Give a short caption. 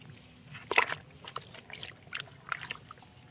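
Hands splashing and squelching in shallow muddy water while grabbing at a fish: irregular sloshing splashes.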